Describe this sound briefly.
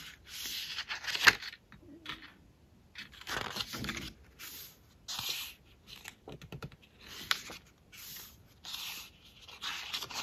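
Pages of a hardcover photobook being turned by hand.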